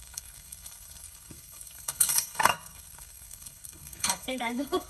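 Tortilla with melting mozzarella sizzling faintly in an oiled frying pan, with a few sharp utensil clatters against the pan about two seconds in.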